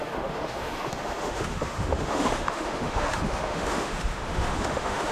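Shallow river water rushing and splashing around someone wading through it, with wind noise on the microphone.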